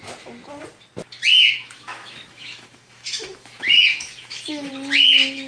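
A series of short, high, bird-like chirps, one every second or two. A steady, level tone comes in near the end and holds.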